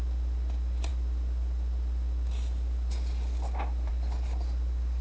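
Steady low background hum, with a few faint taps and rustles of a paper sheet being handled about half a second in and again past the middle.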